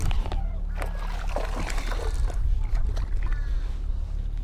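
A hooked bass splashing and thrashing at the water's surface beside the boat as it is reeled in and grabbed by hand. There are several irregular splashes, the loudest about a third of a second in, thinning out after about three seconds.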